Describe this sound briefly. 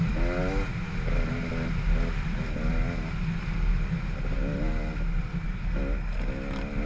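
Dirt bike engine heard from on board, revving up and down as the rider accelerates and shifts along the track.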